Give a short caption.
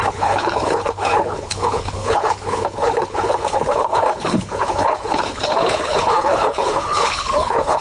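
Tap water running and splashing while cooking pots and utensils are washed, over a low steady hum.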